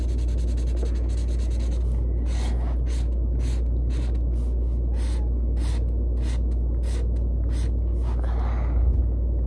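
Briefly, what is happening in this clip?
A pen scratching across a squared-paper notebook page in many short, quick strokes as squares are filled in, over a steady low hum.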